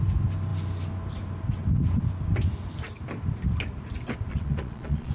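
A small pet pig moving about in shallow water in a plastic kiddie pool: low grunts, loudest about one and a half seconds in, with scattered splashes and knocks as it steps and turns.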